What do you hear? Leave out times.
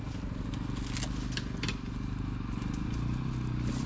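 ATV engine running under load off-road.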